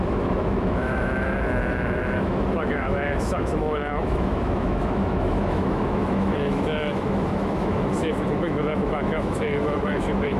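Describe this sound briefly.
Loud, steady machinery noise with a constant low hum from refrigeration plant running nearby. Faint voices and other brief sounds come and go over it.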